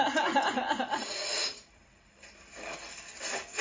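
A woman laughing for about the first second and a half, then much quieter, with faint rustling sounds.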